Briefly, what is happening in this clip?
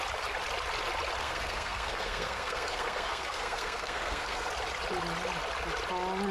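Steady rushing of running water.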